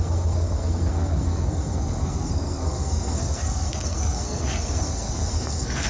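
Forest ambience: a steady high chirring of insects over a low rumble, with a few faint clicks about two thirds of the way in and near the end.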